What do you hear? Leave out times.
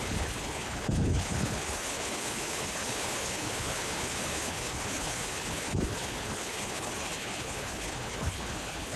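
Heavy rain pouring down onto pavement and a parking lot in a steady, even rush. A few brief low thumps break through it.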